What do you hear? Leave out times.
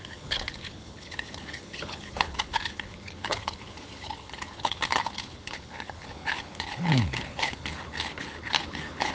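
Rapid, irregular scraping and rubbing of a hand tool against a PVC pipe cap, working the edge of a freshly drilled hole.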